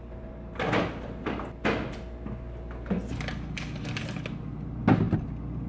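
A refrigerator door is opened and things are handled inside it: a series of irregular knocks and clatters over a low steady hum.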